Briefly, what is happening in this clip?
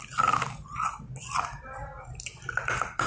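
Hard ice cube sticks bitten and crunched between the teeth and chewed, in runs of sharp crunches with short pauses between bites.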